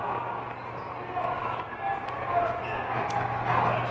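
Footsteps walking down a corridor, a few light taps about a second apart, over a steady low hum with faint voices in the background.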